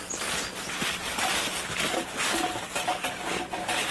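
Several people walking through dry leaves: irregular footsteps crunching and rustling.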